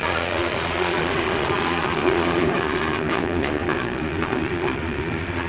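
Running noise heard from inside a moving rail carriage: a steady rumble and hum, with a few sharp clicks from the wheels between about two and three and a half seconds in.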